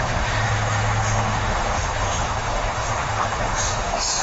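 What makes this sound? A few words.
shishi-odoshi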